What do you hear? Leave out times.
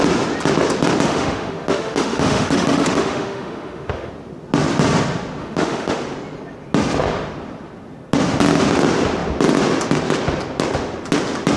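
Aerial firework shells bursting in a rapid, near-continuous barrage of bangs.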